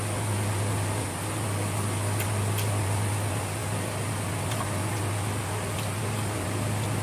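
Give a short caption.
A steady low mechanical hum with an even rushing noise, like a running motor or fan.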